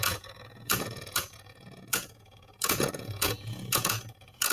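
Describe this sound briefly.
Two plastic Beyblade spinning tops colliding in a plastic stadium.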